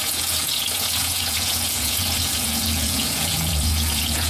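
Water running from a kitchen tap into the sink, with a single sharp knock near the end.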